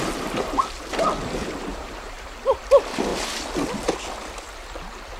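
Water splashing in a shallow stream as a person wades through it and churns the water with a stick, over the steady rush of the stream. Scattered plops and splashes, with two louder ones close together about three seconds in.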